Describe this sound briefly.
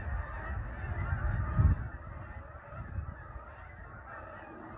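A large flock of geese flying overhead, many birds honking at once in a continuous, overlapping chorus.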